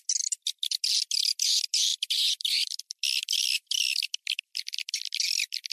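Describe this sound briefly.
Recorded swiftlet lure call of edible-nest swiftlets: dense, high twittering and chirping.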